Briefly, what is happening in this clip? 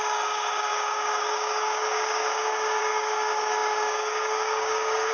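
Wood router on a router milling machine running steadily with a constant whine, cutting into a small block of wood.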